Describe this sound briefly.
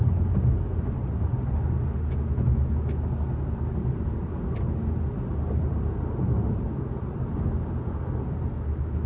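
A car driving on a freeway: steady low road and tyre rumble with engine noise.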